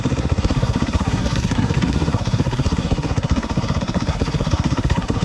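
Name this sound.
ATV engine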